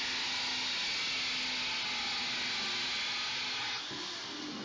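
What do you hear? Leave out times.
Corded electric drill driving a hole saw through a wooden board, the motor running at full speed.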